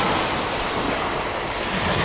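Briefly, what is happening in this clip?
Ocean surf breaking on a shore.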